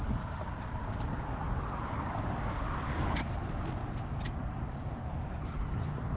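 Steady road traffic noise from cars on the street. A few short, sharp clicks stand out over it, the loudest about halfway through.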